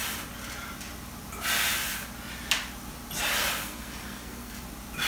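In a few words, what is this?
breathing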